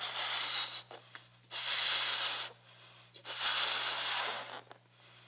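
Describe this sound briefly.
A man blowing up a rubber balloon by mouth.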